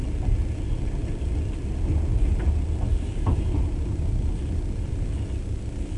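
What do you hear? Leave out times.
Passenger train running, a steady low rumble heard from inside the carriage.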